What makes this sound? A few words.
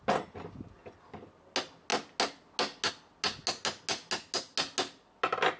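screwdriver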